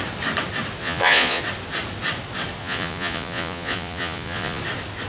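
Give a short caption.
Dogs panting faintly and quickly.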